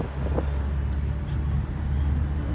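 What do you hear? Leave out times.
Traffic and engine noise heard from inside a moving car driving alongside heavy trucks.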